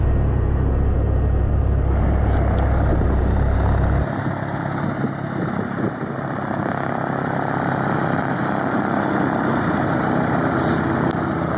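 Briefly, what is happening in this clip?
Cessna 152's four-cylinder Lycoming O-235 engine and propeller.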